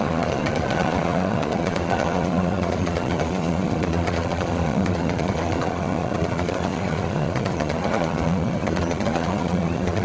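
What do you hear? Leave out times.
Train of 15-inch-gauge miniature-railway coaches rumbling and clattering over a level crossing, the wheels clicking over the rail joints. Under it, the crossing's two-tone warning alarm keeps sounding.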